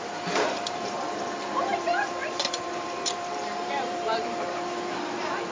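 Chain swing ride running: a steady mechanical hum with a few sharp clicks.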